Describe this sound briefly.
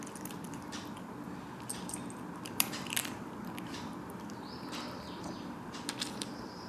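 Domestic calico cat eating dry kibble: irregular crunches as it bites and chews the pellets.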